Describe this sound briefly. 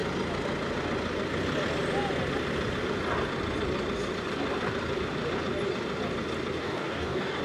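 A vehicle engine idling steadily, with faint voices of people talking in the background.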